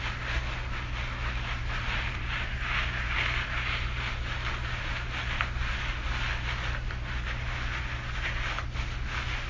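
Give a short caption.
Hair twist sponge rubbed steadily over short hair to twist it into locks.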